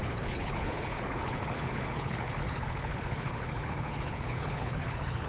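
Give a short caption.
Go-kart's single-cylinder four-stroke engine running at low, steady revs, heard up close from the driver's seat, with other karts' engines running nearby.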